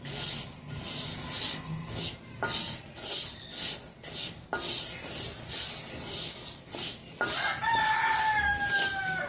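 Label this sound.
stirring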